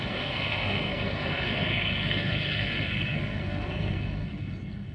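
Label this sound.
tractor engine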